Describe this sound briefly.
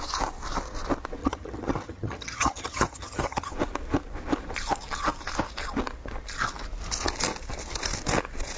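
Frozen shaved ice crunching loudly and continuously as it is bitten and chewed close to a clip-on microphone, a dense run of sharp, irregular crunches.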